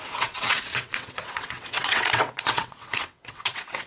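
Cardboard backing being peeled and torn off a plastic blister pack, with the plastic crinkling and clicking as the markers inside are handled. A dense run of sharp crackles and short tearing rasps.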